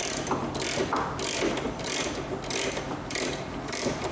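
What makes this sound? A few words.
ratchet wrench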